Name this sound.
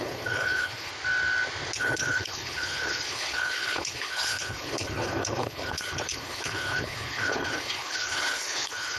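backup alarm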